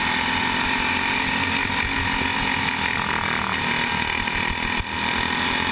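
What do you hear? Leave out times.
Racing kart's engine running hard at speed, heard from a camera mounted on the kart, a steady high-pitched engine note with small rises and falls in pitch through the turns.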